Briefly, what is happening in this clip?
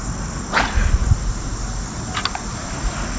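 Steady, high-pitched insect chorus from the surrounding marsh and woods.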